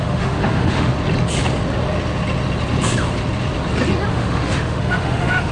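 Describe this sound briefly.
Steady low engine rumble on a ferry's vehicle deck, with a few faint clicks and knocks.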